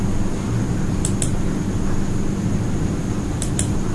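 Two computer-mouse double-clicks about two seconds apart, each a quick pair of sharp clicks, over a steady low hum.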